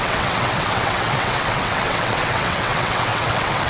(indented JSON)
{
  "title": "Balian River, Sec., Balian Rd.New Taipei City - Stream",
  "date": "2012-07-16 07:01:00",
  "description": "Stream of sound, birds\nSony PCM D50",
  "latitude": "25.10",
  "longitude": "121.63",
  "altitude": "37",
  "timezone": "Asia/Taipei"
}